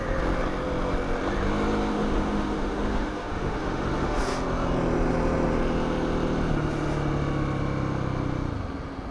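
Kawasaki KLX 250 single-cylinder engine running under way over wind noise. Its pitch falls slowly as the bike slows, then drops away near the end as the clutch is pulled in, so quiet that the engine sounds like it has died.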